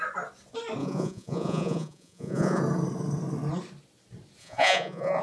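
A bulldog-type dog grumbling and growl-moaning in a run of drawn-out vocal sounds, then a sharp high yip about four and a half seconds in, followed by a short whine. It is demanding, begging to have something fetched for it.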